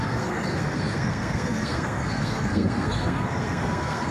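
Steady rushing noise of a flooded street in heavy rain, water and traffic mixed together.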